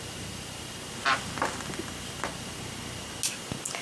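A few light, sharp taps and clicks of a makeup brush and compact being handled, spaced irregularly over quiet room tone.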